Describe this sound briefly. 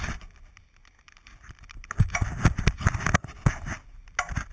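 Pine branches and needles rustling and scraping close against the camera, with irregular knocks and thumps.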